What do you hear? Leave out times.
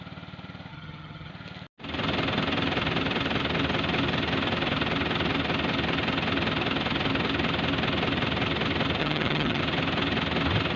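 Off-road 4x4 engines running on a muddy trail: a fainter idle.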